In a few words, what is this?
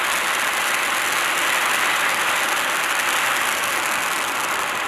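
firework fountain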